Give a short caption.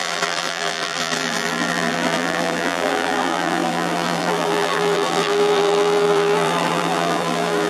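Crawler excavator diesel engines running steadily while the machines dig.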